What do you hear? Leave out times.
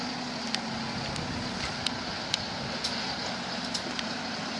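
Diesel engine of an Optare Versa single-deck bus running at low speed as the bus creeps across the depot yard into the bus wash, with a steady hiss above the engine hum.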